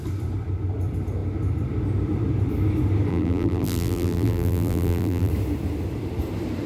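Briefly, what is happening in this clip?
Diesel-hauled express passenger train pulling into a station to stop. A low engine hum grows louder as it approaches.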